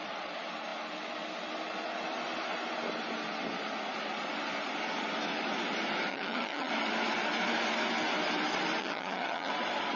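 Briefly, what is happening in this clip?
YTO LY1104 tractor's diesel engine running under load as it pulls a rotary tiller through the soil, growing steadily louder as the tractor draws near.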